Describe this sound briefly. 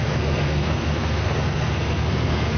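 Diesel locomotive engine running with a steady low hum as a passenger train pulls slowly into the station.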